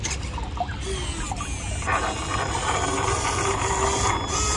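Traxxas Pro Scale RC winch reeling in its line under load, its small electric motor and gearbox giving a high whine that grows louder and fuller about two seconds in, with a few sharp clicks, as it pulls the truck up the bank.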